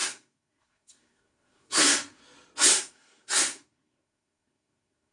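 Terry towel rubbed over a freshly shaved face: four short rustling strokes, one right at the start and three more in quick succession about one and a half seconds in.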